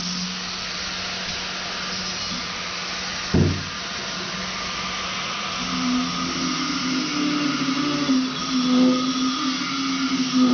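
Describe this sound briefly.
A few light knocks as tools are handled.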